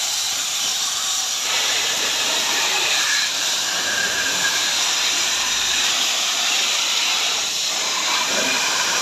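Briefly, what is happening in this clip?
Fine jet of water from a Mollar HPW500 pressure washer's Tassco nozzle hissing steadily as it sprays across an air-conditioner's finned coil.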